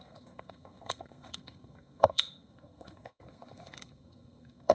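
Handling noise from the recording phone being touched and adjusted by hand: scattered small clicks and scrapes, with two sharp knocks, one about two seconds in and one near the end.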